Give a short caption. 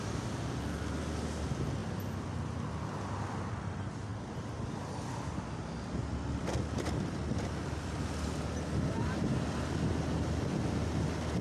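Honda Scoopy scooter ridden through city traffic: its small engine running under a steady rumble of road noise.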